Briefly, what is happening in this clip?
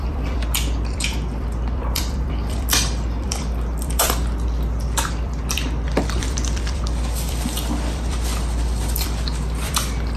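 Close-up sounds of a person eating fried chicken: biting and chewing, with many short sharp mouth clicks.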